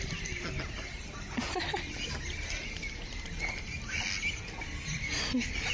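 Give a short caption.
A flock of domestic ducks calling: a busy, continuous stream of short quacks and chirps.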